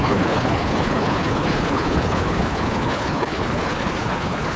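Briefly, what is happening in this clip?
Ocean surf breaking and washing up a sandy beach.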